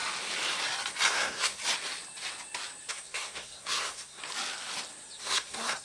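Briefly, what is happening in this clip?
Steel trowel scraping and scooping wet cement mortar and knocking against red bricks, in irregular scrapes and sharp taps. A steady high insect drone runs behind.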